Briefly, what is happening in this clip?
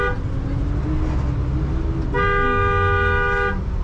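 A vehicle horn blaring in long steady blasts.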